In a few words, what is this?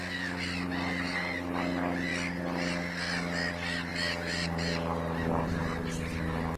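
engine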